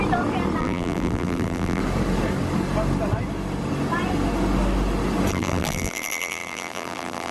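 A rider rolling down an enclosed metal roller slide: the rollers under the rider rumble and clatter steadily. About six seconds in, the low rumble drops away, leaving a thinner, higher rattle.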